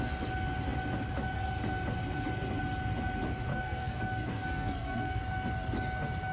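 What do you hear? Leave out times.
KRL commuter electric train rolling through a level crossing at close range: a continuous low rumble, with wheels clacking over the rail joints. A steady high tone sounds throughout.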